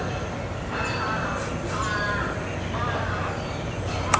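A crow cawing repeatedly, about five caws roughly a second apart. A single sharp click near the end.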